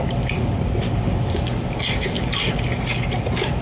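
Close-up crunching of a raw orange bell pepper strip dipped in hummus, being bitten and chewed, in irregular bursts of crisp crackles. The chewing is densest in the second half, over a faint steady low hum.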